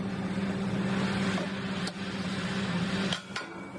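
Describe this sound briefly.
Giken Silent Piler SA100 hydraulic sheet-pile press running: a steady mechanical hum from its hydraulic drive, sinking slightly in pitch now and then as the load changes.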